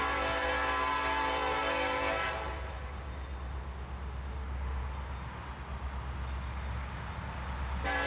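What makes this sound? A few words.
train horn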